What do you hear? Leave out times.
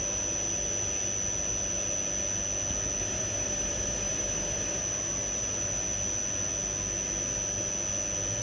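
Steady background hiss and hum with a thin, constant high whine, unchanging throughout: the recording's own noise floor, with no other sound.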